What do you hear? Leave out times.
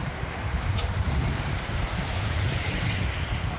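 Wind buffeting the microphone over steady outdoor street noise as road bicycles ride past, the hiss swelling now and then, with two sharp clicks.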